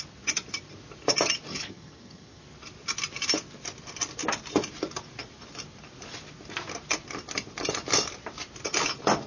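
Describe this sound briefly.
Irregular metallic clicks and clinks from a steel conduit box and its cable connectors being handled while an extension cord is fitted through a connector into the box.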